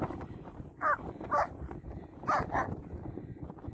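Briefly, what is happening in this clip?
German Shepherd dogs at play.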